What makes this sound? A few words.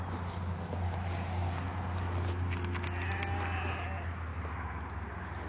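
ice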